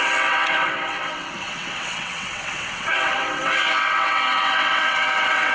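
Train horn blowing two blasts of a multi-tone chord: the first cuts off about a second in, and the second starts sharply about three seconds in and holds to the end, as the train approaches. The quieter running noise of the train fills the gap between blasts.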